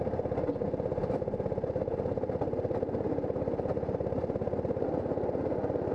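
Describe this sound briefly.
Railroad speeder (rail motor car) travelling along the track, its engine and running gear making a steady, unbroken drone.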